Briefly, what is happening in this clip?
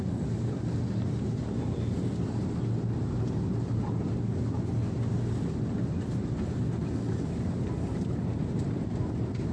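Escalator running: a steady low mechanical hum and drone from the moving steps and drive, with an occasional light click.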